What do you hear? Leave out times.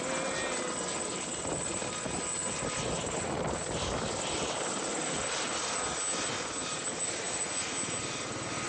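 Westland Gazelle helicopter running with its main rotor turning: a steady high turbine whistle over continuous rotor and engine noise.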